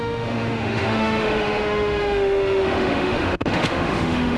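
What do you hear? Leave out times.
In-car audio of a NASCAR Cup Ford stock car's V8 engine running at racing speed.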